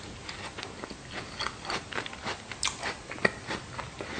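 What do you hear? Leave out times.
Close-miked crunchy biting and chewing of a Twix bar.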